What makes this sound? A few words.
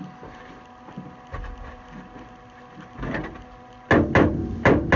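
welder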